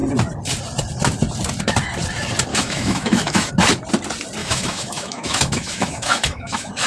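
Irregular sharp clicks and knocks of hand work on a concrete hollow-block wall during electrical wiring installation.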